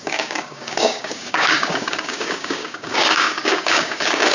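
Cardboard mailing box being pulled and torn open by hand: the flaps scrape and crackle in several noisy bursts.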